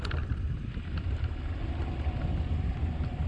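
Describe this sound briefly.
Small fishing boat's engine running steadily under way, a constant low hum, with wind buffeting the microphone.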